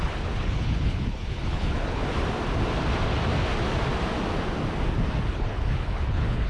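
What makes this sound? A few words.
ocean waves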